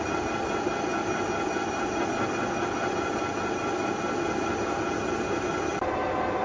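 SHW RH 50/12 centre lathe running, its headstock gearing giving a steady whine of several tones over mechanical noise. The whine changes pitch about six seconds in.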